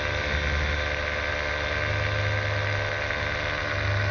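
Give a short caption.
A small engine running steadily at a constant speed, its drone holding the same pitch throughout, with wind rumbling on the microphone in uneven low gusts.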